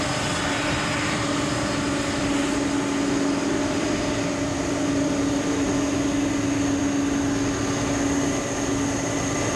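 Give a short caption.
Boeing 767-300's twin jet engines running at taxi thrust: a steady jet whine over a low hum.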